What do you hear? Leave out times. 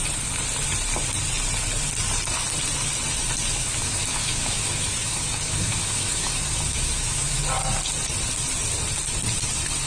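Cornflour-and-masala-coated boiled egg pieces deep-frying in hot oil in a kadai: a steady sizzle with many small crackling pops.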